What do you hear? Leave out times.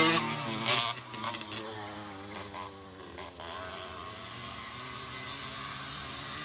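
Small two-stroke engines of racing motorized bicycles and mopeds running at full throttle, with a steady engine drone throughout.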